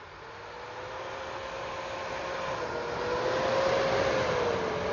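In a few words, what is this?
truck engine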